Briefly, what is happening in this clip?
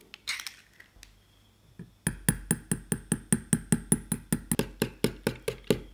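Kitchen mixing sounds in a bowl.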